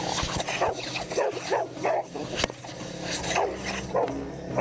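Boxer dogs barking and yipping excitedly, two or three barks a second, over a steady hiss of blown air from an air compressor that dies away about four seconds in.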